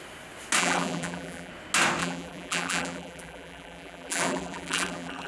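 Hinged perforated steel inspection door on a carbonization reactor being shut and latched: six metallic bangs and clunks, two of them in quick pairs, each ringing on briefly.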